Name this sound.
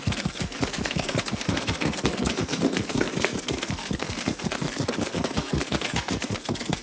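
clicking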